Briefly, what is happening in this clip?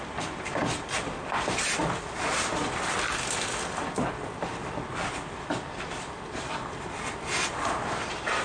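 Plastic engine undertray of a Mercedes W204 being handled from below: scattered light knocks, clicks and rattles of plastic.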